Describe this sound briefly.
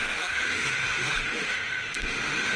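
Motocross bike engine heard from on the bike while riding, its note rising and falling over and over as the rider opens and closes the throttle.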